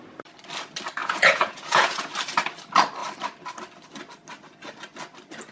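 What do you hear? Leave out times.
Pizza cutter wheel rolling through a baked pizza's crust on parchment paper: a long run of irregular crackling, crunching clicks.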